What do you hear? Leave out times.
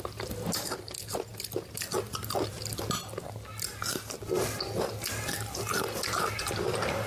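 Close-up crunching and chewing of crisp raw green fruit wedges dressed in chili salt and fish sauce: many sharp, irregular crunchy bites and chews.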